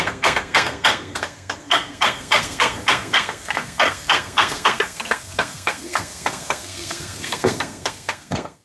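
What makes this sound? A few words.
chisel and mallet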